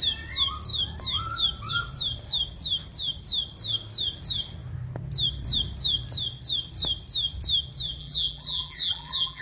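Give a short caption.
Plain prinia (ciblek sawah) singing.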